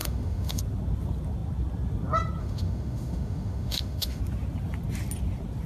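Canada geese giving two short honks, one at the start and another about two and a half seconds later. Two sharp clicks about three and a half seconds in are the loudest sounds, over a steady low rumble.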